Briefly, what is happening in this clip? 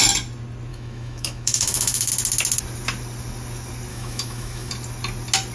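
Kitchen clatter: clinks and knocks of cookware and utensils, food handled on a metal tray and a wooden spatula working a frying pan, over a steady low hum.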